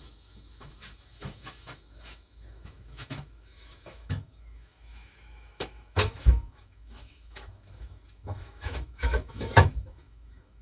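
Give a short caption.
A wooden shelf board being handled and fitted onto metal shelf brackets: scattered knocks, clunks and wood-on-wood rubbing, irregular and a few of them sharp.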